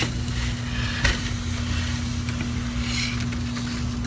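Steady low background rumble with a faint, even hum, broken by a few soft clicks or rustles.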